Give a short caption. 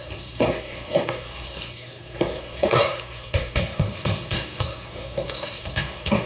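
Pestle mashing avocado in a plastic mixing bowl.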